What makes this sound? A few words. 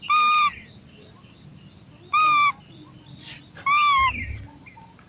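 parakeet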